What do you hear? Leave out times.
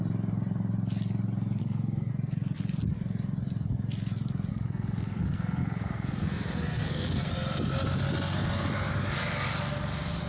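A motor vehicle engine running steadily with a low hum that slowly grows louder.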